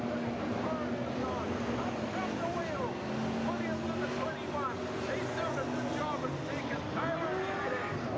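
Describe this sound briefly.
A pack of V8 saloon cars racing on a dirt oval. Several engines are heard at once, their notes rising and falling over and over as the drivers throttle through the turns.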